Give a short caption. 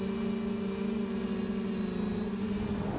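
TBS Discovery quadcopter's electric motors and propellers running steadily in flight, heard from its onboard camera.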